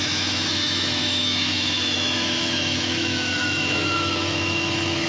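4-axis CNC router's spindle running steadily while drilling into a curved veneered wood panel: a continuous high whine over loud machine noise, with one tone sliding slowly in pitch partway through.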